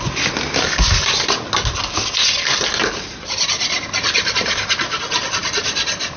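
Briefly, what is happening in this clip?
Paper rustling and scraping as hands rub and press glued paper strips flat onto card stock, with scattered small clicks and taps.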